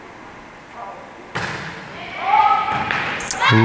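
A volleyball served with a sharp hand-on-ball slap about one and a half seconds in, echoing in the gym. Near the end there is a second, lighter hit as voices break out shouting.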